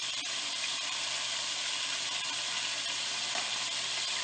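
Beef rolls sizzling steadily in hot oil in an enamelled pot as they brown. A single metallic click comes about three and a half seconds in as steel tongs touch the meat and pot.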